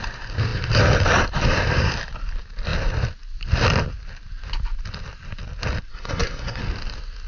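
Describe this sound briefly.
Irregular rustling, scraping and crackling of a caver's clothing and gear rubbing against rock while scrambling through a cave passage.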